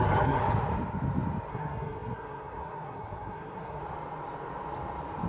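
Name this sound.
electric train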